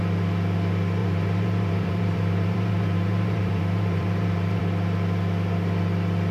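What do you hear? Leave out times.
A steady low hum made of several held tones that does not change.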